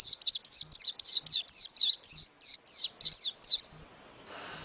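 White-eye (pleci) singing a fast, continuous run of high, sweeping whistled notes, about four a second, that stops about four seconds in; a faint steady hiss follows.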